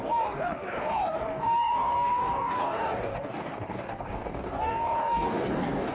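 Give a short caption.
A group of horses galloping, with riders whooping and yelling over the hoofbeats.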